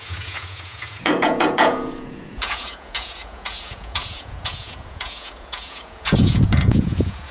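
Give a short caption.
Pumice grill-cleaning brick scrubbed across a hot steel flat-top griddle, the cleaning liquid sizzling under it in a steady hiss.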